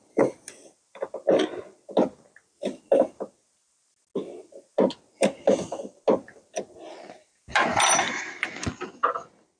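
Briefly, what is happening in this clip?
Small hand ratchet loosening the clamp nut on a truck battery cable terminal, with a cable end being worked off its post.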